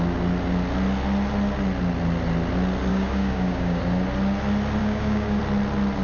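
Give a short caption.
Paramotor engine and propeller running, heard from on board a paramotor in flight.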